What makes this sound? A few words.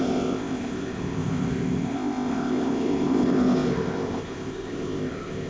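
motorcycle engine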